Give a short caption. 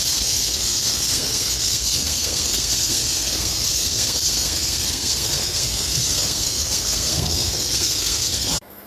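Dense, steady high-pitched twittering hiss of many swiftlet calls filling a swiftlet house.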